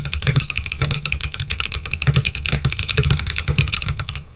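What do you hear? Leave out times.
Fast touch-typing on a Linworks Whale custom mechanical keyboard with an acetal (POM) case, Koala switches and POM Jelly keycaps.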